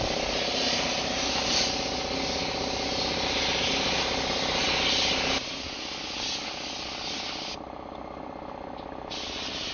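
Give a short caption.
Air spray gun hissing as paint is sprayed, over a steady machine hum with a fixed pitch.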